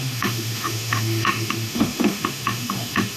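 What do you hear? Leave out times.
Plastic spatula stirring and scraping crumbled paneer bhurji in a nonstick frying pan.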